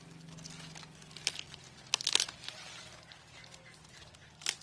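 Mustard-green plants rustling and crackling as they are pulled up and handled: a few short, sharp crackles, the strongest a little over two seconds in, over a steady low hum.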